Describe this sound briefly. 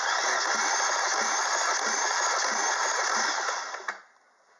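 Opel Z18XEP 1.8-litre four-cylinder engine cranked on its starter for a cold compression test of the third cylinder, with a gauge in the plug hole.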